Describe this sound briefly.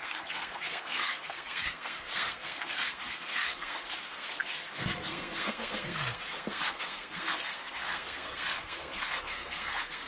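Scrubbing of a bathing Asian elephant's hide in shallow water: many rough rubbing strokes, with water splashing and trickling around it.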